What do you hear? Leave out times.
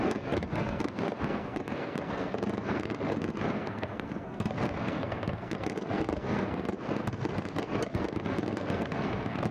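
Fireworks display going off continuously: a dense, unbroken crackle of many rapid bangs and pops.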